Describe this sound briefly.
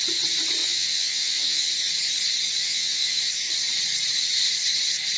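Chorus of insects droning steadily at a high pitch without a break.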